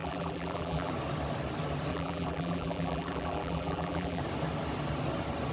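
A fan running in a kitchen: a steady low hum under an even hiss.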